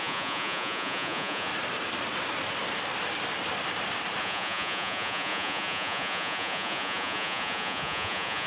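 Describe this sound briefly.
Torrential downpour: a steady, dense hiss of heavy rain.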